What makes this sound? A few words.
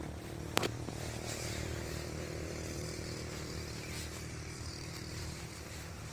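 engine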